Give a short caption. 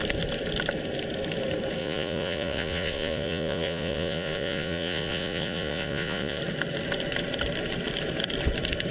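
Steady underwater hum and hiss picked up by a submerged camera.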